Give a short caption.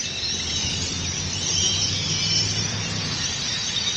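A large flock of birds perched on overhead wires, calling all at once in a continuous chattering din.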